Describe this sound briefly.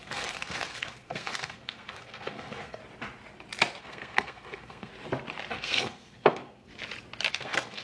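Paper crinkling and rustling in irregular handfuls as shredded crinkle paper and paper packets are handled and pressed into glass mugs.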